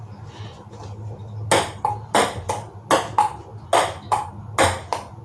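A table tennis rally: the ball clicking sharply off the paddles and bouncing on the table, about two to three hits a second, starting about one and a half seconds in.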